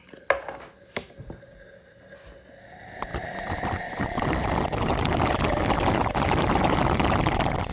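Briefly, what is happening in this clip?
Colour smoke bomb burning inside an open aluminium drink can.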